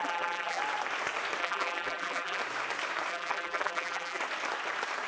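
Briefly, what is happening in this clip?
Audience applauding, dense and loud.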